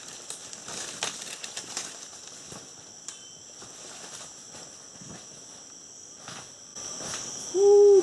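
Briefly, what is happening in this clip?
Tropical rainforest ambience: a steady high drone of insects.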